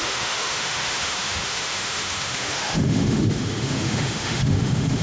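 Heavy rain pouring steadily. About two and a half seconds in, a loud, low, irregular rumbling sets in and runs on, louder than the rain.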